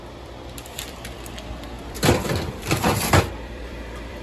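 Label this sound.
baking sheet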